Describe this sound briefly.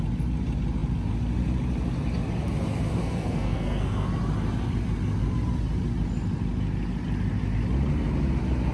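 Audi R8 supercar engine running loudly, its pitch rising and falling with repeated revs.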